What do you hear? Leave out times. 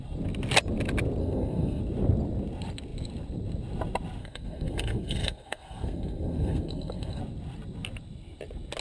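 Wind buffeting an open-air camera microphone: an uneven low rumble that swells and drops throughout. Sharp clicks and knocks break through now and then.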